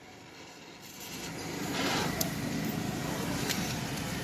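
A motor vehicle engine running: quiet for about a second, then coming up over the next second and holding steady.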